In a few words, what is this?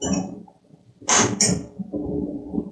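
tap water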